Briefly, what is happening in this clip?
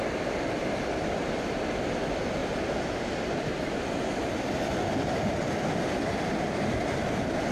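Sea waves washing and breaking against a rock seawall, with surf in the background and wind on the microphone.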